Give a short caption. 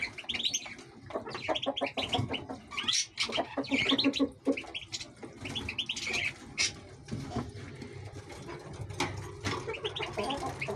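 Caged canaries chirping and calling in quick, high trills, with wing flutters now and then.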